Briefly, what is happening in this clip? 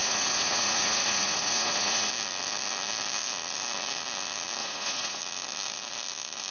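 MIG welding arc from a Miller Millermatic 255 running a continuous bead on steel.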